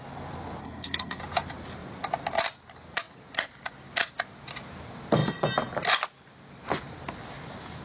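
Sporterized Enfield No. 4 Mk 1 bolt-action rifle being handled and its bolt worked: a series of sharp metallic clicks and clacks, with a short ringing metallic rattle about five and a half seconds in. No shot is fired.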